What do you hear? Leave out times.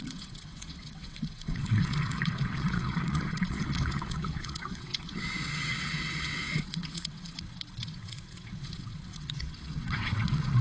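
Scuba diver breathing through a regulator underwater: a short hissing inhale.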